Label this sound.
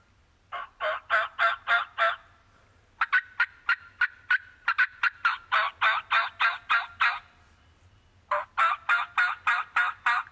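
turkey call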